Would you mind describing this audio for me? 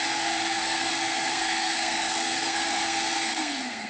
Sound effects > Other mechanisms, engines, machines
MACHPump-Samsung Galaxy Smartphone, CU Intex Quick Fill, Start, Run, Stop Nicholas Judy TDC
An Intex Quick Fill pump starting, running and stopping.
intex-quick-fill, Phone-recording, pump, run, start, stop